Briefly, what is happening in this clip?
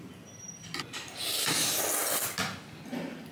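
Two people slurping noodles from thukpa noodle soup in repeated, irregular wet slurps, with forks and spoons now and then clinking against ceramic bowls.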